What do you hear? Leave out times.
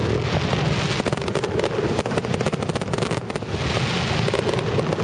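Aerial fireworks shells bursting in rapid succession, a dense, continuous run of bangs and crackles with no real pause.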